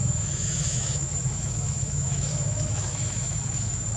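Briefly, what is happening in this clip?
A steady, high-pitched insect drone from the forest, one unbroken tone, over a constant low rumble.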